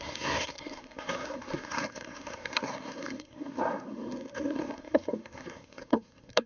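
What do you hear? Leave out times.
Thin plastic bag being handled: rustling and crinkling.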